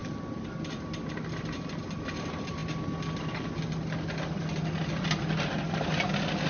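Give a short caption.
Electric drive of a home-built powered greenhouse cart humming steadily as the cart runs along the pipe rails.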